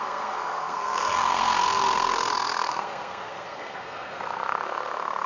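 City street traffic: a vehicle passes, its noise swelling and fading between about a half and two and a half seconds in, over a steady hum of traffic.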